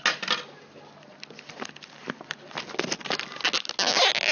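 Serrated knife scraping and cutting into the plastic shrink-wrap of a Blu-ray/DVD case, a run of irregular clicks and scratches with plastic crinkling. A louder crinkling rustle comes about three and a half seconds in and lasts about a second.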